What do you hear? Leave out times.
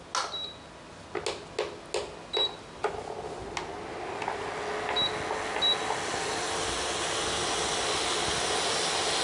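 Clinks of a stainless steel puttu pot being set on an induction cooktop, with four short high beeps from the cooktop's controls.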